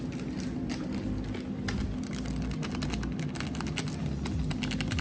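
Small plastic sachet crinkling and crackling as it is squeezed and shaken to tip chicken stock powder into a plastic mixing bowl. The crackle comes as a dense, irregular run of small clicks.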